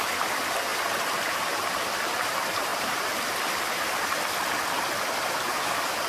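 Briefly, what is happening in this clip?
Shallow mountain stream rushing steadily over rocks, an even wash of running water.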